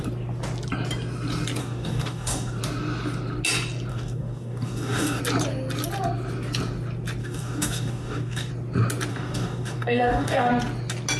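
Metal fork and spoon clinking and scraping against a ceramic bowl as a man eats noodles, with many small clicks and one louder clink about three and a half seconds in. A short voice is heard near the end.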